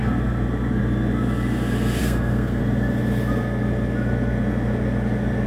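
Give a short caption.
Steady low hum of a running appliance motor, even throughout.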